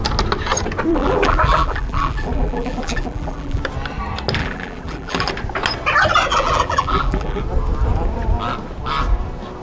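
Chickens clucking and calling in short bursts, with footsteps.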